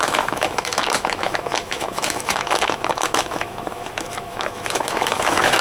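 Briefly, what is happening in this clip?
Plastic kit parts bag crinkling as it is handled.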